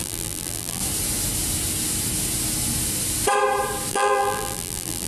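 2009 GMC Sierra's horn chirping twice, about three-quarters of a second apart, over a steady hiss. The double chirp confirms that the tire pressure monitoring module has entered learn mode after lock and unlock were pressed together on the key fob.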